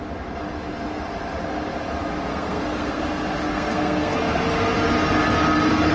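Škoda class 162 electric locomotive pulling a passenger train out of the station and past, a steady hum with a few steady tones that grows louder as it draws near.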